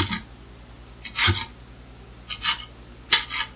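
Kitchen knife slicing grilled chicken breast into strips on a plastic cutting board: five separate strokes, each a sharp knock of the blade on the board, a second or so apart.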